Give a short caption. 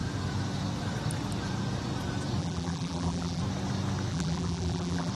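Steady low hum of a running motor, unchanging throughout.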